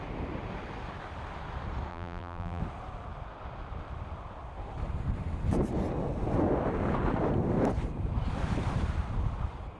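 Wind rushing over and buffeting an action camera's microphone during a tandem paraglider flight: a steady low rumble that swells into louder gusts about halfway through and again near the end.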